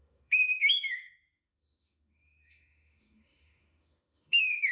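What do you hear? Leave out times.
Chestnut-capped thrush (anis kembang) singing: four short, loud phrases of rich whistled notes that glide up and down.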